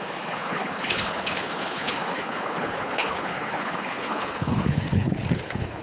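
Steady hiss of room noise with a few light clicks. From about four and a half seconds in come low rumbling bumps of handling noise on a handheld phone's microphone.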